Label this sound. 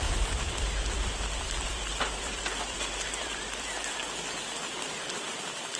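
rain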